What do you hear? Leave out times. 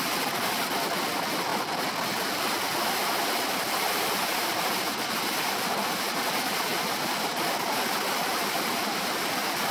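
Wind noise on a shoulder-mounted camera's microphone as a Honda PCX 125 scooter is ridden.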